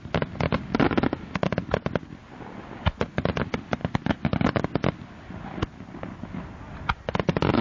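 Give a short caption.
Daytime aerial fireworks bursting overhead.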